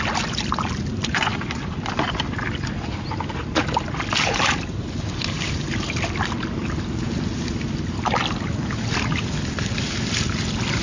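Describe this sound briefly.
Hands digging and pressing through wet mud and shallow water.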